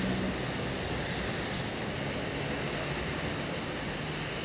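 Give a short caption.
Steady rain during a thunderstorm.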